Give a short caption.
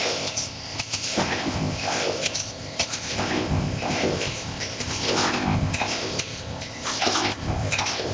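Transfer stamping press line running: a steady machine hum under rapid, continual metallic clinking and clattering of the sheet-metal parts and tooling.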